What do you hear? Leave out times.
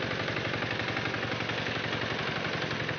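Small engine of a Quick Capung Metal walk-behind tractor running steadily under load as it pulls a harrow through paddy mud, with a fast, even chugging.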